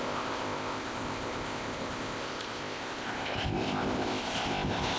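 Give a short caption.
Ocean surf breaking and washing up a sandy beach.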